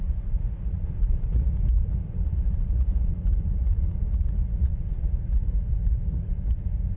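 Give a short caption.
Steady low rumble of tyre and road noise inside a Tesla Model 3's cabin as it drives slowly over snow-covered streets on its stock 18-inch all-season tyres, with a faint steady tone above it.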